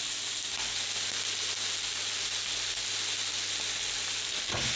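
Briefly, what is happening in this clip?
A vegan steak and a beef steak sizzling on an electric grill plate, with several sharp knocks of a utensil on the plate as they are handled.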